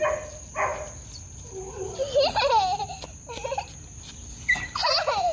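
Children's voices laughing and calling out, with wavering pitched laughs about two and four and a half seconds in.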